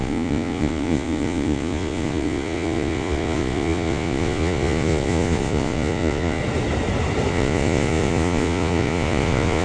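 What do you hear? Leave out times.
JR 205 series electric commuter train pulling out, its traction motors whining in several tones that rise steadily in pitch as it picks up speed, over the rumble of wheels on rail.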